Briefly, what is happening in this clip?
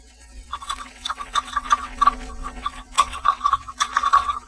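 Computer keyboard typing.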